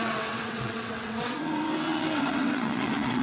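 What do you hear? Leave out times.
Škoda Fabia S2000 rally car's naturally aspirated 2.0-litre four-cylinder engine held at high revs as the car passes at full stage speed, the pitch dipping briefly at each gear change and climbing again.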